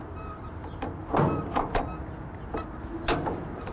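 Gear shift lever of an old tractor, engine off, being moved through its gears with the clutch pushed in: a few metallic clunks and clicks, the loudest near the end.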